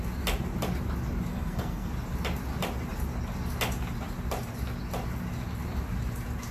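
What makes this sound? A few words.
rain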